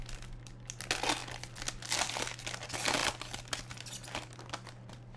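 Crinkly trading-card pack wrappers being torn open and crumpled by hand, in irregular bursts that die down about three and a half seconds in.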